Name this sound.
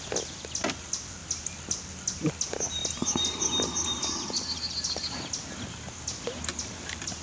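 fishing reel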